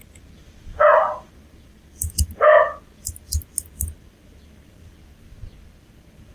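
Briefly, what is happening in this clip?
Computer keyboard keys clicking in two short runs of typing.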